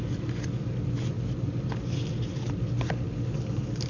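Trading cards and foil packs being handled by gloved hands: a few faint taps and clicks, with a sharper click near the end, over a steady low hum.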